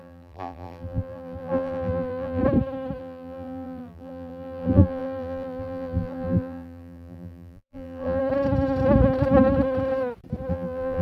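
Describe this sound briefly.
Mosquito wings whining in flight: a buzzing tone that swells and fades again and again as the insect passes close, wavering a little in pitch. It breaks off briefly a few times.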